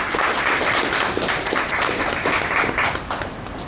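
Audience applauding with closely spaced hand claps that die away about three and a half seconds in.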